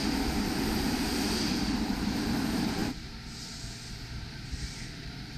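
Subway train running along the platform, a loud rumble and rush of wheels on rails that cuts off about three seconds in, leaving a quieter steady background.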